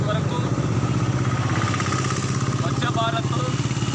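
A small engine running steadily with a low hum and a fast, even pulse, its note rising a little around the middle, with voices faintly over it.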